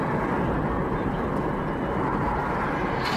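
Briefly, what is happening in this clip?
Steady road and engine noise inside a moving car.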